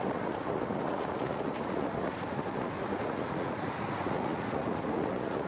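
Steady rush of wind and water, with wind buffeting the microphone.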